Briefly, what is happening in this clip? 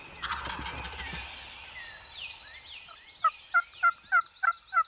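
A wild turkey gobbler gobbling several times, each gobble a quick rattling, falling call.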